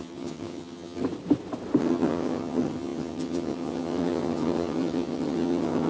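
A low rumbling noise that grows slowly louder, with a few short knocks in the first three seconds.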